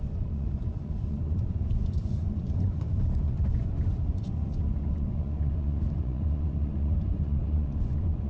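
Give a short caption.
Steady low rumble of a car on the move, with engine and tyre noise heard from inside the cabin.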